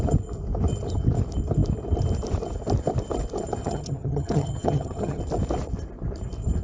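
Begode Master electric unicycle riding down a loose, rutted dirt trail: a dense, irregular run of knocks and rattles as the wheel and suspension hit bumps, over a low rumble, with a faint steady high whine above.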